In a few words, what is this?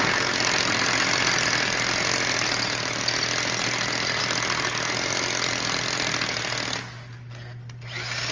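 hammer drill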